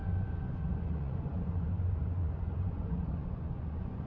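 Cabin noise of a 2011 Chevrolet Traverse cruising at about 60 mph: a steady low drone of road and running noise, with no knocks or ticks from the engine.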